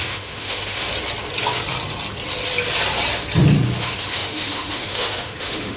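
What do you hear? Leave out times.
Water sloshing and trickling in a clogged bathroom floor drain as a gloved hand scoops out sludge.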